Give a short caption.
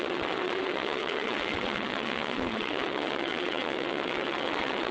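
Sport motorcycle engine, the rider's own Yamaha R6, heard through a phone inside the helmet under a loud, steady rush of wind noise. The engine note falls and rises in pitch several times with throttle and gear changes as it rides along.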